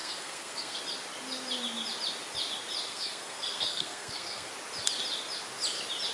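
Baby chicks peeping: short, high, falling chirps in quick runs of two or three, repeating throughout.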